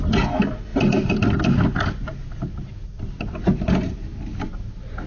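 LEGO plastic parts clicking, knocking and scraping as a small LEGO car is squeezed into the lower deck of a LEGO car transporter trailer, a tight fit. There is a cluster of clicks about a second in and a sharper knock near four seconds.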